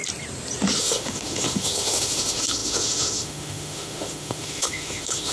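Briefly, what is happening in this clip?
Close-miked mukbang eating sounds: chewing, lip smacks and sharp little mouth clicks as rice and fish curry are eaten by hand, faint and intermittent. Small birds chirp in the background.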